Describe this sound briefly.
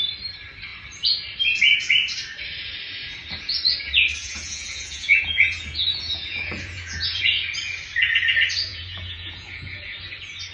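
Birds chirping and twittering, a dense run of short high notes that keeps going without a break.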